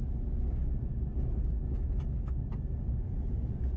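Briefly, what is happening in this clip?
Steady low rumble of a Chevrolet Colorado Z71 pickup driving on a gravel road, heard from inside the cab: tyre and road noise with the engine underneath. A few scattered sharp ticks cut through it.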